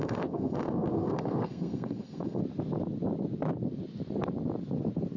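Wind buffeting the microphone: a steady low rumble broken by many short crackling gusts.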